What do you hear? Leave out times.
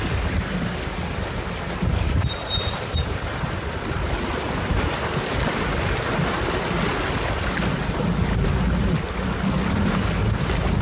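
A 4x4 fording a shallow river, heard from inside the cab: the engine runs low and steady under a continuous rush and wash of water around the wheels.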